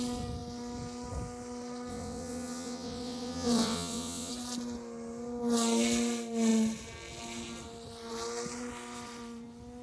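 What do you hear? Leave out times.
OMP M2 V2 electric RC helicopter in flight: a steady buzzing whine of motor and rotor blades, its pitch dipping briefly and recovering again and again as the rotor is loaded, with irregular louder swells.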